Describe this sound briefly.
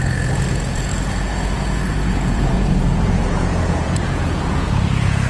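Low, steady drone of a motor vehicle engine.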